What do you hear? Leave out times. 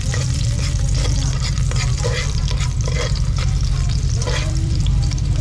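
Chopped garlic sizzling and crackling in hot oil in a metal pot as it is sautéed, with a metal spoon clicking and scraping against the pot.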